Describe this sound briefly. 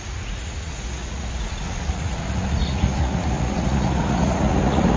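Outdoor river ambience fading in, mostly wind rumbling on the microphone.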